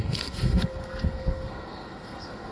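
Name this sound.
macaw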